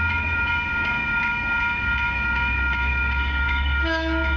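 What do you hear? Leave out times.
A diesel locomotive's air horn sounds continuously as DBR and DL class locomotives approach.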